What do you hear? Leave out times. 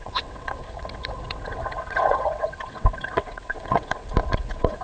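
Muffled underwater sound picked up by a camera held under the sea: water swirling and gurgling.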